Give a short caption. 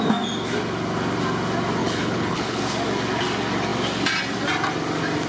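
Steady low machine hum in a busy kitchen, with a few clinks of a metal ladle against a large aluminium pot of heating oil.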